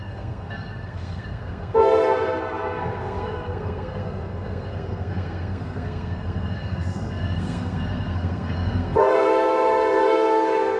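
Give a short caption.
Norfolk Southern diesel locomotive sounding its air horn for a grade crossing.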